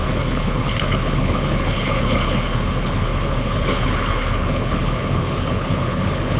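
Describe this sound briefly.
Off-road 4x4 engine running with a steady low drone as the truck drives through a shallow river crossing.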